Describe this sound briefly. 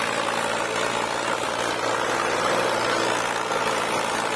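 Al-Ghazi tractor's diesel engine running steadily as it pulls a heavily loaded trolley.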